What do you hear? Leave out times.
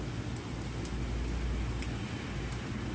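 Steady rain falling on a street and buildings: an even hiss with a low rumble underneath.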